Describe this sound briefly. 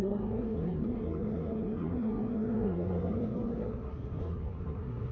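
Ford Mustang GT's 5.0-litre V8 through a Corsa Xtreme cat-back exhaust under hard acceleration.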